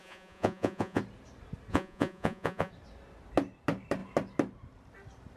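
Knuckles rapping on the front of a Sony flat-screen LED TV: three quick runs of knocks, about four, then five, then six in a row.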